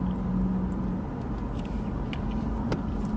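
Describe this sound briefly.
Close-up chewing of crunchy fried Brussels sprouts, heard as scattered short crisp clicks.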